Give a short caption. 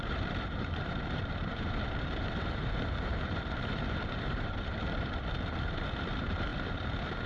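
Honda CRF250 Rally's single-cylinder engine running steadily at highway speed, mixed with heavy wind and road noise on the bike-mounted camera.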